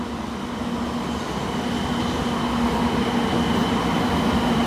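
A 700 series 7000 'Rail Star' shinkansen departing and accelerating: its electric traction drive gives a steady hum and a high whine over the rolling noise of the cars, growing steadily louder.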